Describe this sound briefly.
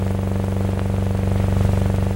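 Steady drone of a stunting biplane's engine overhead, heard on an old, hum-laden film soundtrack.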